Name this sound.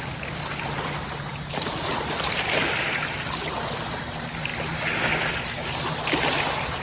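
waves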